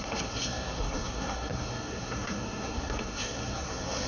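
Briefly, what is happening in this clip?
Scattered light clicks and ticks from a plastic wiring-harness plug and its wires being handled in the fingers, over a faint steady hum.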